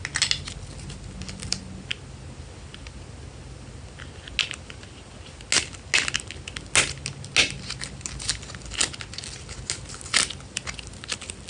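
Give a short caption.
Plastic pill organizer lids clicking as they are snapped open and shut: sharp, irregular clicks, some in quick clusters, with fainter plastic handling noise between.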